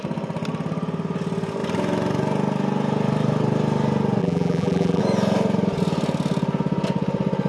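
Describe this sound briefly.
Small engine of a farm utility carrier running as it is driven past and away, with an even, fast putter.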